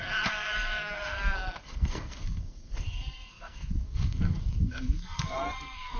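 Sheep bleating three times: a long quavering call of about two seconds, a short one about two and a half seconds in, and another near the end. Low rustling and a few sharp clicks sound between the calls.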